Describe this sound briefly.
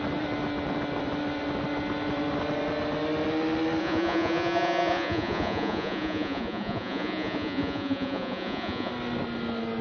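Sport motorcycle engine heard from on board on a race track, with wind rush.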